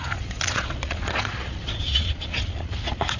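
Hardcover picture book being opened by hand: faint rustling and crinkling of the cover and paper, with a few light clicks.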